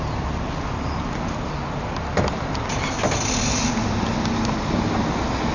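Steady rumble of road traffic, with two sharp clicks a little under a second apart and a brief hiss around the middle.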